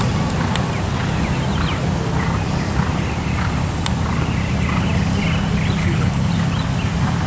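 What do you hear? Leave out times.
A horse's hoofbeats as it canters and jumps on sand arena footing, over a steady low rumble.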